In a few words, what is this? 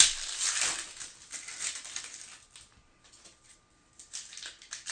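card packs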